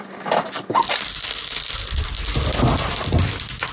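Clarified butter melting and sizzling in a hot frying pan, with a few light scrapes of a wooden spatula in the first second. From about a second in, a steady crackling sizzle with many small spits: the fat has reached frying heat.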